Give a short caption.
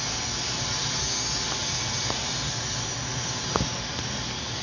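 Steady background hiss over a low hum.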